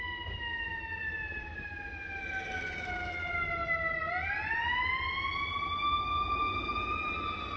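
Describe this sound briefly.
Steady low rumble of city traffic.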